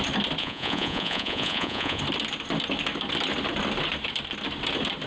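Heavy rain pouring down, a steady loud hiss thick with sharp clicks of drops striking hard surfaces.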